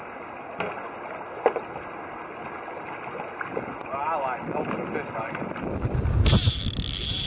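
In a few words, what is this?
wind noise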